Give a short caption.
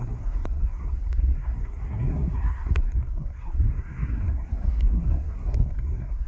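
Muffled underwater rumble of water moving around the action camera's housing.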